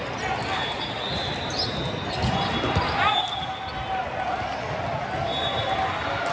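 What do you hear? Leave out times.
Indoor volleyball play in a large, echoing hall: sharp smacks of the ball being served and hit, with a steady chatter of many players and spectators and short high-pitched squeaks.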